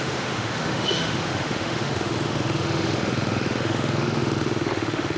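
A small engine, like a motorbike's, runs steadily with a fine rapid pulse, growing louder through the second half. A short high chirp sounds about a second in.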